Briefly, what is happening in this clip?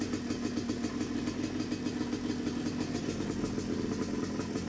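Dirt bike engine running steadily at low revs, near idle.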